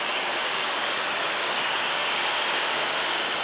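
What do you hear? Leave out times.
Jet engines of a Transavia Boeing 737-800, CFM56-7B turbofans, running at low power as the airliner taxis along the runway.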